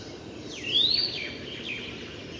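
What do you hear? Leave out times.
Several wild birds calling and chirping over a steady low background hum.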